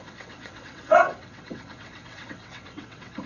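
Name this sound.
dog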